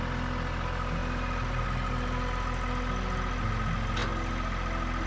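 Kubota L2502 compact tractor's three-cylinder diesel idling steadily, unattended. A single sharp click about four seconds in.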